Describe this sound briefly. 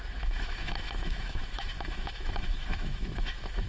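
Handling noise from a GoPro strapped to a dog's back as she moves: a steady low rumble with irregular sharp clicks and knocks from the jostling camera mount, and some wind on the microphone.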